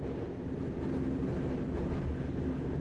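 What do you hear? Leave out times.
Tokyo Metro 9000 series (4th batch) subway train running, heard from inside the carriage.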